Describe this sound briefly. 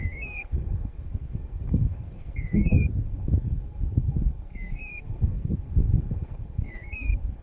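Wind rumble and rustling in the grass.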